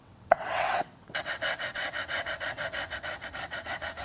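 Hand sanding block rubbed along the top edge of a small wooden box to put a light chamfer on it: one short stroke with a tap as the block meets the wood, then a quick run of short back-and-forth strokes, about six a second.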